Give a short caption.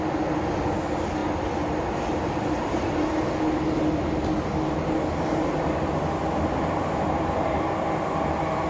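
MTR M-Train electric multiple unit heard from inside the car running through the tunnel: a steady rumble of wheels on rail with a motor whine.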